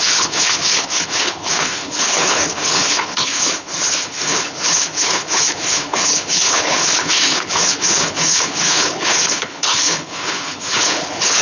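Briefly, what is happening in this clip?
Rolling pin rolled back and forth over pizza dough on a floured wooden table.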